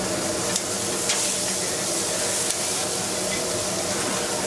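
Meat sizzling on a gas char-grill, a steady hiss over a low, steady hum, with two light clicks about a second in.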